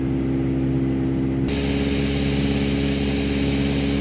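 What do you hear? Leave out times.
Helicopter engine and rotor drone: a steady hum whose pitch and tone change abruptly a few times.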